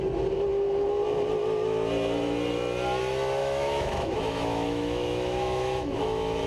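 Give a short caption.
Race car V8 engine heard from inside the cockpit at racing speed. It revs up through the gears with quick upshifts.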